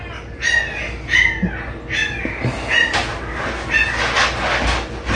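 One-week-old XL American Bully puppy crying in short, high squeals, about one a second.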